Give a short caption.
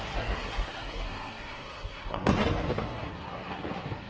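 Rock blasting in an open-cast mine: the low rumble of a blast just set off.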